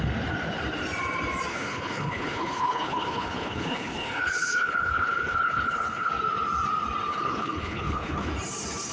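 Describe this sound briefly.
New York City subway train running into the station along the platform, a low rumble under high squealing tones that drift slightly lower in pitch.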